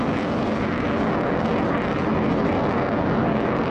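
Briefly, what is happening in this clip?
Eurofighter Typhoon's twin EJ200 turbofan engines in afterburner on a performance take-off.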